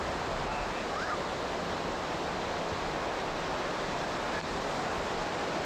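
Steady wash of ocean surf breaking on the beach, with faint distant voices and a single short click about two-thirds of the way through.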